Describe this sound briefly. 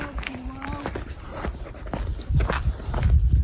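Footsteps on a paved path, with a small child's voice in short snatches.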